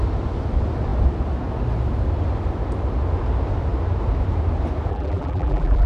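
Steady low rumble of a motorboat's outboard engines running at speed through the inlet, mixed with water noise and wind on the microphone. The sound drops out for an instant near the end.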